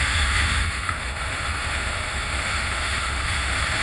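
Wind buffeting the microphone of a head-mounted camera as a skier runs downhill, heard as a steady low rumble, over the continuous hiss of skis sliding across chopped-up snow.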